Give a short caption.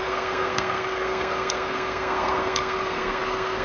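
Steady background hiss with a constant low tone, broken by three or four faint, separate clicks.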